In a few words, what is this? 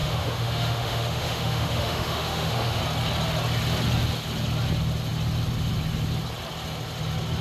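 boat engine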